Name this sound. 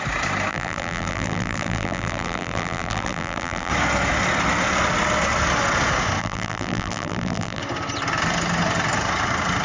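tractor engine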